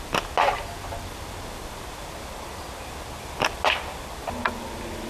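Two slingshot shots about three seconds apart. Each is a sharp snap as the bands are released, followed about a quarter second later by a ringing hit on the tin can target. A lighter click comes near the end.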